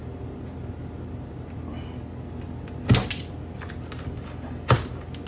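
Spoon scooping seeds out of a halved butternut squash: a low steady hum with two sharp knocks of the spoon, about three and four and a half seconds in, and a few fainter ticks.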